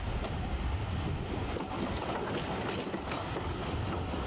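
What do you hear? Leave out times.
British Rail Class 205 'Thumper' diesel-electric multiple unit running in, its English Electric four-cylinder diesel engine growing louder as it draws near, with wheels clicking over rail joints and squealing.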